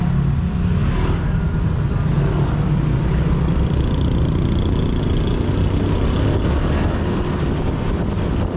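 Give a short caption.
Motorcycle being ridden on city streets: steady engine and road noise with wind on the microphone, and other traffic around it.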